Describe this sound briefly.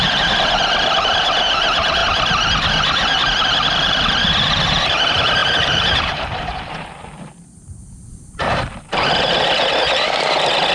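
RC car's motor and drivetrain whining at high pitch as it drives and spins in loose sand.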